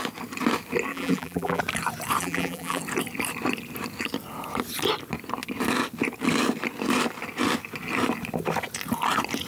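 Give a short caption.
Close-miked crunching and chewing of Maltesers, the malted honeycomb centres cracking between the teeth.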